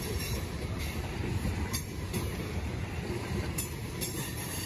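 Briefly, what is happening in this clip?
Freight train of covered hopper cars rolling past at close range: a steady rumble of steel wheels on rail, with scattered sharp clicks and clacks from the wheels and car couplings.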